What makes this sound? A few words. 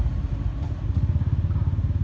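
vehicle engine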